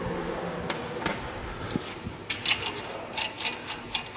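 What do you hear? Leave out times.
Lug nuts with conical washers being run down the wheel studs of a new front hub by hand.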